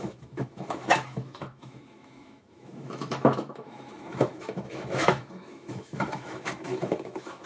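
Cardboard product box being opened by hand: a seal sticker peeled off and the end flap pulled open, in irregular scrapes, rustles and sharp clicks of cardboard, with a short lull about one and a half seconds in.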